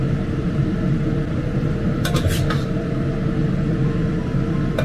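Metal spatula scraping and clinking against a ceramic plate while bean curd sticks are scooped onto it, in two short bursts of clicks about two seconds in and near the end, over a steady mechanical hum.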